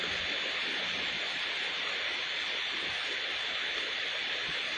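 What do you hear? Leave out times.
Steady low hiss of a recording's background noise, with a faint steady high whine in it and a few faint, short clicks spread through it.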